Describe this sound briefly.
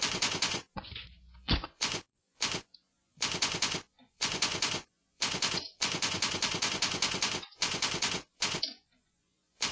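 Typing on a computer keyboard.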